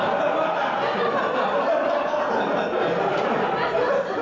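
Audience laughing at a punchline, a sustained crowd laugh with chatter mixed in.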